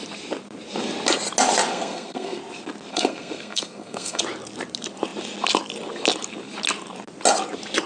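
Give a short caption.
Close-up chewing and lip-smacking of a man eating chicken curry and roti by hand, with many sharp wet mouth clicks.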